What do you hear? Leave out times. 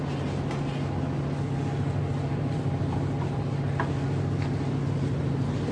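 A steady low mechanical hum.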